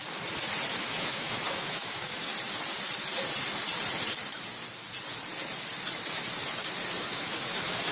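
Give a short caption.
Heavy rain mixed with hail pouring down steadily.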